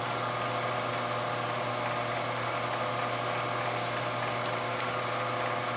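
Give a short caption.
Milling machine spindle running steadily while a spiral cutter machines the face of a stainless steel Smith & Wesson Model 686 revolver cylinder, recessing it for full moon clips.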